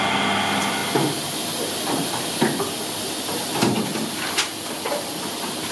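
Steady hiss of steam from a rice paper steamer, broken by a few short knocks and clatters as the sheets are handled. A steady machine hum runs underneath at the start and stops about half a second in.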